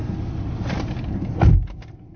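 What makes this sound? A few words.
car door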